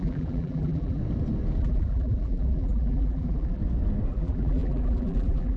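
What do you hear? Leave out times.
Cabin noise of an Airbus A320neo landing and rolling out on the runway: a loud, steady rumble of the engines, airflow and wheels.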